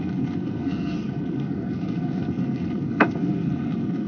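Steady low rumble of wind on the microphone. About three seconds in there is one sharp knock of something set down on the wooden table.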